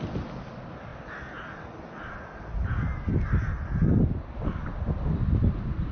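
Rooks cawing a few times while wind buffets the microphone, then a single sharp crack of an airgun shot about five and a half seconds in, the shot that drops a wood pigeon.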